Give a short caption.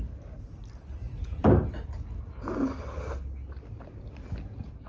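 A person chewing and eating rice and curry by hand, with wet mouth sounds and scattered crunches and clicks.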